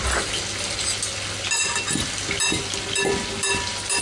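Utensils tossing salad in a ceramic bowl, clinking against the bowl about six times, roughly twice a second, from about one and a half seconds in. Each clink leaves a short ringing tone from the bowl.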